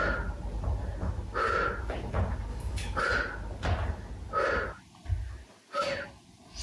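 A woman breathing hard in a steady rhythm while exercising, one short breath about every second and a half, in time with her repeated leg lifts.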